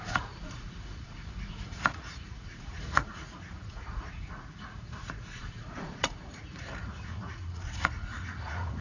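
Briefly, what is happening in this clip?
Large kitchen knife cutting a green gourd on a wooden chopping block.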